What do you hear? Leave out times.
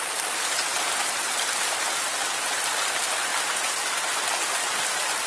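Steady rain falling, an even hiss with a few scattered louder drop taps.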